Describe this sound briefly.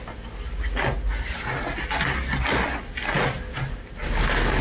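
Glazed crocodile leather hides being handled and shuffled in a pile: irregular rustling and flapping of the stiff skins, with soft knocks as pieces are lifted and dropped.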